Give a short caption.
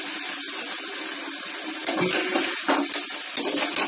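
Crab curry sizzling in an aluminium pot on a gas stove.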